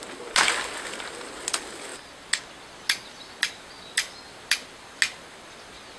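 A dry twig snaps sharply once, then a steel flint striker is struck against a piece of flint six times in a steady rhythm, about two crisp strikes a second.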